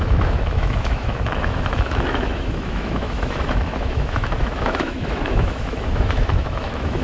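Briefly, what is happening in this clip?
Mountain bike riding down a dirt forest trail: tyres rolling over dirt, roots and stones, with scattered knocks and rattles from the bike, under heavy wind rumble on the action camera's microphone.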